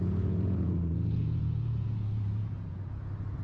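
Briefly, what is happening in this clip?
Road traffic: motor vehicle engines running steadily.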